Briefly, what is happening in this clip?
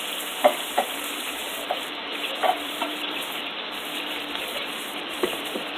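Yellow snapper pieces frying in hot coconut oil.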